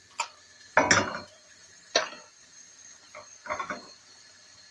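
A non-stick frying pan knocking and clattering against a gas hob's grate as a pancake is tossed and flipped in it: a handful of sharp knocks, the loudest and deepest about a second in.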